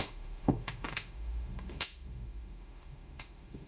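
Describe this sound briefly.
A dozen or so sharp, irregular clicks and taps as a smartphone and a small precision screwdriver are handled during reassembly.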